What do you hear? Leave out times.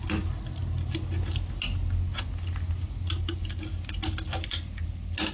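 Irregular small clicks and taps from handling a TV panel's ribbon cables and their connectors while they are cleaned with an alcohol swab.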